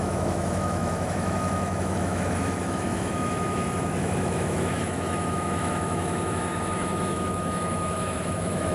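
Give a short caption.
A CN SD70M-2 diesel locomotive sounds its Nathan K5LLA five-chime air horn as it approaches and passes.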